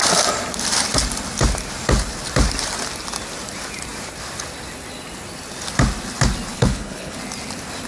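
Sharp knocks of a knife against a birch trunk as it is worked into the bark to tap the sap: four in a row about a second in, then three more later.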